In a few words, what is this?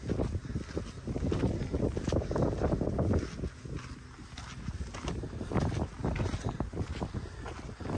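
wind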